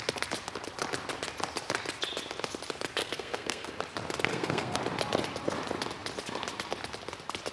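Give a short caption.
Rapid, faint footsteps of players stepping quickly through an agility ladder and sprinting off across a hard court: a dense patter of light taps.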